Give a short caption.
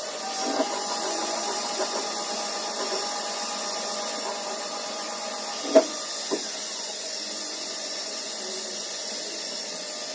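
Hand-tool work on an electric blower motor's aluminium housing during reassembly: scattered clicks and scrapes.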